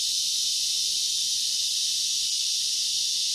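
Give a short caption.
Steady, high-pitched insect chorus from the tropical forest, an unbroken shrill hiss, with a few faint short calls underneath.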